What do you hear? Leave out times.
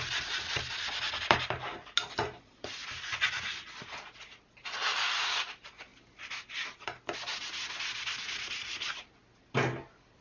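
A sanding sponge rubbed by hand over strips, scuffing them before gluing with polyurethane glue.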